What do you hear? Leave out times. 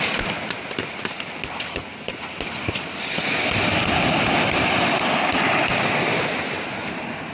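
Surf washing on the shore in two slow swells.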